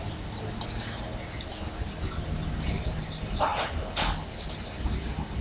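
Computer mouse clicking: a handful of short, sharp single clicks at uneven intervals, with a faint low hum beneath.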